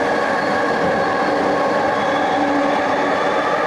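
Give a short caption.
Vancouver SkyTrain Expo Line train, driven by linear induction motors, running through a tunnel and heard from inside the front car. A steady, loud rumble of the running train has several steady high tones over it, echoing off the tunnel walls.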